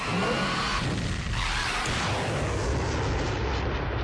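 Drag racing cars' engines running at the start line, then launching down the strip in a loud rush of engine noise from about one and a half seconds in.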